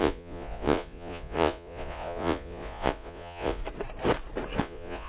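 Powdery frozen ice being bitten and chewed, a steady run of crisp crunches about two a second.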